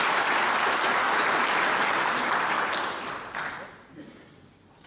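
Audience applauding, a dense patter of many hands that fades away about three to four seconds in.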